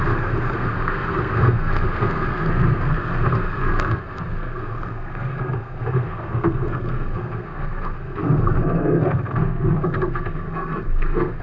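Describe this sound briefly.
A-Class catamaran under sail at speed: water rushing and hissing along the hull, with wind buffeting the microphone and scattered sharp ticks of spray.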